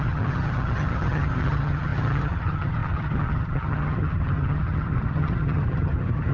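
Bus driving along a dirt road, heard at an open window: steady engine and road rumble with wind rushing past, growing a little louder in the second half.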